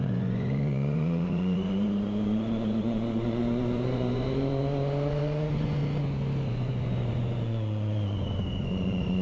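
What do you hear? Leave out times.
Triumph Street Triple 675R's inline three-cylinder engine under way.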